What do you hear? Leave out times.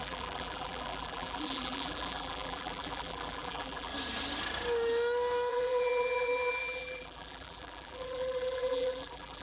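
Heavy off-road trial truck's engine running and revving under load.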